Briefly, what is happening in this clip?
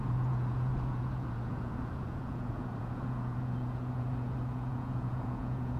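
An engine running over a steady low rumble, its pitch rising and falling slowly several times.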